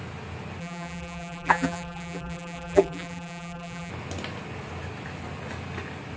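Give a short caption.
Scattered light clicks, taps and rustles of the AirPods Pro's cardboard box and paper inserts being handled and pulled apart, with a few sharper knocks, over a steady low room hum.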